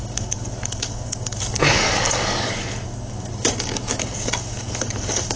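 Stiff clear plastic packaging being handled and pried open: a string of irregular sharp clicks and crackles, with a short rustling stretch about one and a half seconds in.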